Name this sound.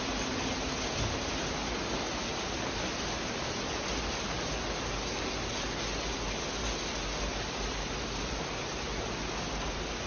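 rain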